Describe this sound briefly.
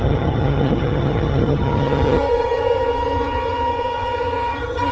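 Passenger train rolling with a steady low rumble.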